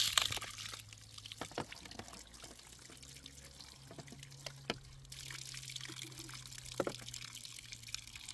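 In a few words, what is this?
water tap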